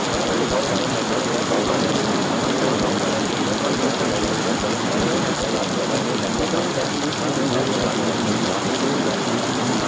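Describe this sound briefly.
Steady rain falling, an even unbroken hiss with no pauses or single drops standing out.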